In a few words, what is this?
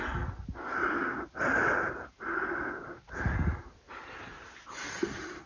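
breathing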